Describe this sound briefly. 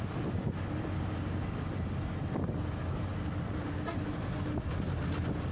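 Steady engine and road noise heard from inside a moving vehicle, with wind on the microphone from the open window.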